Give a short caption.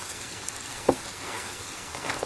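Knife tapping and scraping on a wooden cutting board while raw beef is sliced into steaks, a scattered click now and then, over a steady soft outdoor hiss.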